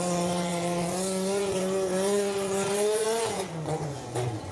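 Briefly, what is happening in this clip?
Garden pulling tractor's engine running at high revs under load as it pulls the weight sled, its pitch held nearly steady.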